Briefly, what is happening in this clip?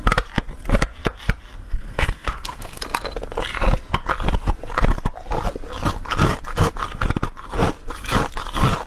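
Large frost-coated ice chunks bitten and chewed close to a clip-on microphone: a dense, irregular run of loud, sharp crunches and cracks.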